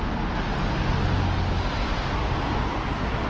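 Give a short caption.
Street traffic on wet roads: a steady din of cars.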